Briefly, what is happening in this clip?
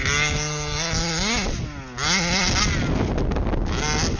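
Small two-stroke petrol engine of an FG radio-controlled buggy, revving up and down repeatedly as it is driven around a dirt track.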